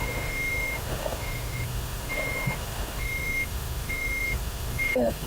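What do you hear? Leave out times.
Backpack electrofishing unit's warning beeper.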